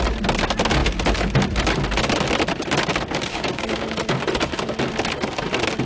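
Hail and heavy rain pelting a car's roof and windshield, heard from inside the cabin as a dense, loud crackle of impacts. A low rumble underneath fades out about two and a half seconds in.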